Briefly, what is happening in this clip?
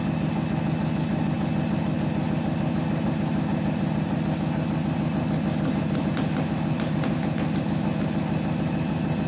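Candy front-loading washing machine running mid-cycle with water in the drum, overloaded with about 8 kg in a 7 kg machine: a steady mechanical hum.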